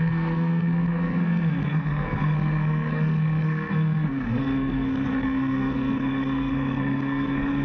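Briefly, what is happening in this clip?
Motorcycle engine heard from a handlebar-mounted camera while riding, with wind rush.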